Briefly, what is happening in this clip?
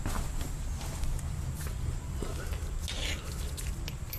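Chrome ratchet sockets clinking and clicking as they are handled and sorted to find the right size, in scattered sharp strikes over a low steady rumble of handling noise.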